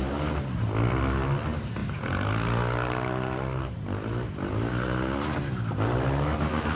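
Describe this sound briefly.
Go-kart engine revving hard.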